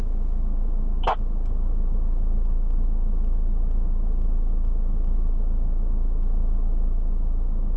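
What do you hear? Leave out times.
A four-wheel-drive's engine idling: a steady, even low rumble.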